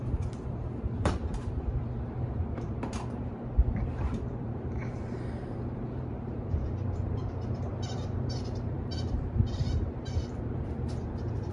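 Ceiling fan running on high: a steady low motor hum, with a few scattered clicks and a short run of light rattles near the end.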